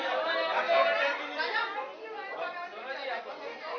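Several voices talking over one another, a busy chatter with no one voice standing out.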